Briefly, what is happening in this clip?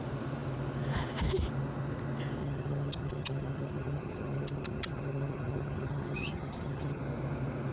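Window air conditioner running with a steady low hum. Small clusters of sharp clicks come and go over it.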